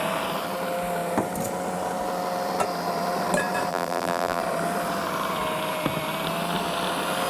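Electric food processor motor running steadily as it chops and blends minced beef with soy and vegetables, with a few light clicks from the bowl and blade.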